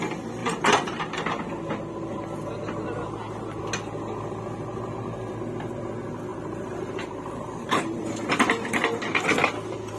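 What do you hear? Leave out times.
JCB 3DX backhoe loader's diesel engine running at a steady pitch while it works. Sharp metallic clanks and knocks come from the bucket, the arm linkage and the steel tractor trolley: two single knocks early.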